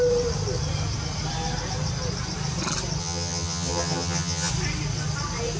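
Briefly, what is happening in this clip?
Outdoor forest ambience: a steady low rumble under a steady high pulsing buzz.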